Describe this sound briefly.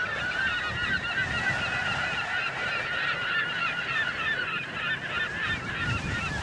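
A flock of flamingos calling.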